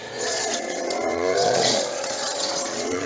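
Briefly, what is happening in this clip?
String trimmer's engine running, its revs rising and falling again and again as the throttle is worked, with a steady hiss above the engine note.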